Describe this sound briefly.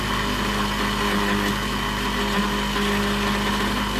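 Mini lathe running with a steady motor whine while a tool in the new quick-change tool post takes a turning cut on a small metal workpiece.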